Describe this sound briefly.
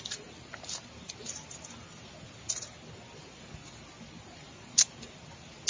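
Red turi (Sesbania grandiflora) flowers being split and stripped of their pistils by hand.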